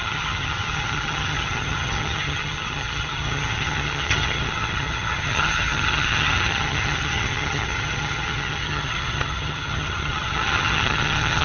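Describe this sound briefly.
Go-kart engines running steadily at speed on a track, a continuous small-engine drone.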